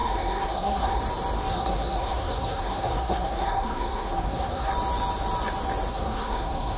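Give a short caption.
Steady high-pitched insect drone with two faint, steady lower tones beneath it.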